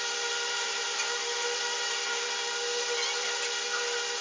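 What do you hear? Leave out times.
A steady droning hum holding several fixed pitches.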